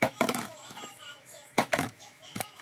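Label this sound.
plastic bottle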